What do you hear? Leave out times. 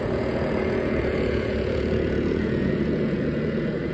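1/14-scale Tamiya RC semi trucks driving along the lane, their onboard sound units playing a steady diesel engine idle and rumble.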